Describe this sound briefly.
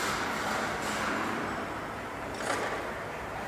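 Steady factory-floor background noise from the assembly hall.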